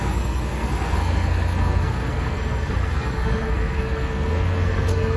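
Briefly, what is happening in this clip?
Steady engine and tyre rumble heard inside a car's cabin while it drives along a busy multi-lane highway, with a low hum that swells now and then.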